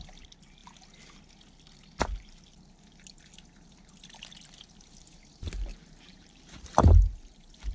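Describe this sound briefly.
Muddy water trickling and sloshing in a hand-dug water hole as mud and stones are scooped out by hand and pried loose with a wooden stick. Scattered knocks and dull thumps.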